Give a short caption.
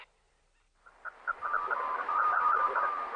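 Common merganser (goosander) calling.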